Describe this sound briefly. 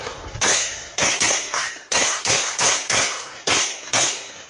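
Rapid pistol fire from a single-stack 1911-style Classic Division pistol on a practical shooting stage: dozens of shots in quick strings, many in fast pairs, broken by short pauses for movement and reloads.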